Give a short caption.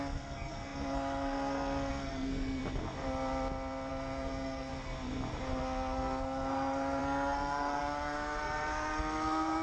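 Motorcycle engine running hard at highway speed, its pitch slowly climbing.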